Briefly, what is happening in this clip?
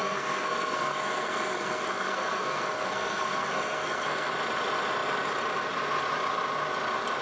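Engine lathe running steadily with a constant whine while a parting blade cuts into the spinning workpiece, lubricated with brushed-on cutting oil, to part it off.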